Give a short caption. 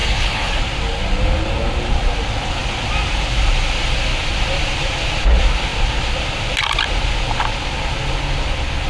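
Steady outdoor background noise with a low rumble, like distant traffic.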